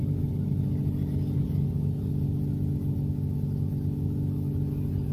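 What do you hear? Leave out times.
Steady low hum with several steady tones inside the cabin of a Xiamen King Long electric low-floor midibus standing still.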